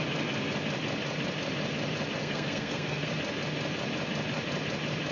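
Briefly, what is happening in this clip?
BMW M62B44TU 4.4-litre V8 idling steadily, heard from outside at the front wheel arches, where its timing-chain rattle is checked for.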